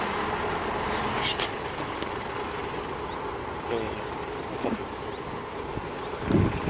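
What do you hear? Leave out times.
Steady, distant running of a Volvo B10BLE city bus's diesel engine as it drives slowly across the depot yard, with a car's engine approaching.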